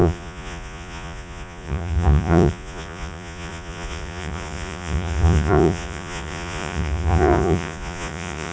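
Steady rain falling on a car, with the windshield wipers sweeping across the wet glass four times, each pass a short low thump with a scraping sound.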